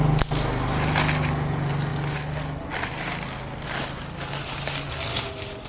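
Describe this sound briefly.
A woven plastic sack and its inner plastic bag crinkling and rustling as they are cut and pulled open.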